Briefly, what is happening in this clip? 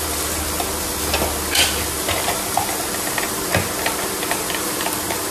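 Steak sizzling steadily in a grill pan, with scattered clicks and knocks as limes are pressed in a hand squeezer.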